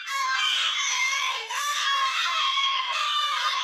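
A group of children shouting and screaming excitedly, several high voices overlapping without a break.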